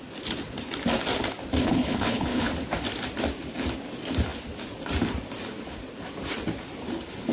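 Kittens moving about on cardboard boxes and at steel food bowls of dry kibble: irregular light taps, scratches and rustles, starting about half a second in.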